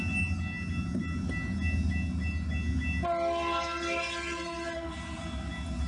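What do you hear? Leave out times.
Grade-crossing bell ringing in a steady quick pulse, with low wind rumble on the microphone.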